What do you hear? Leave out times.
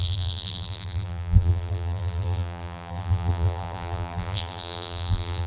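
Insects trilling in a high, finely pulsed buzz that swells and fades.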